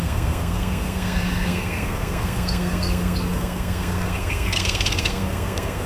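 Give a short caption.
Small birds chirping outdoors.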